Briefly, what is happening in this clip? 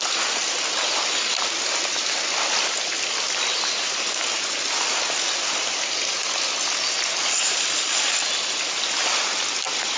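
Steady rain falling, with a few sharp clicks scattered through it.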